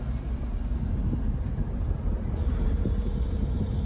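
Steady rumble of a car driving, road and engine noise heard inside the cabin.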